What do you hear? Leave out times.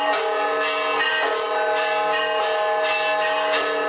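Church bells of the Church of the Holy Sepulchre in Jerusalem ringing a continuous peal: several bells struck in quick succession, their tones overlapping and ringing on.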